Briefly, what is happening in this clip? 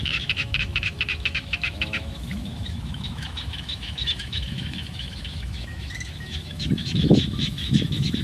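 Fast, high-pitched chirping trills from small animals in the field, repeated in two long runs. A low rumble.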